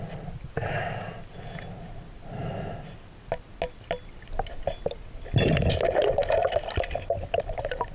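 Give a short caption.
Underwater sound from a snorkeler searching a pond bottom.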